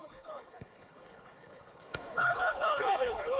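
Men's voices shouting during an outdoor football match, faint at first and loud from just under two and a half seconds in, with a single sharp knock shortly before the shouting rises.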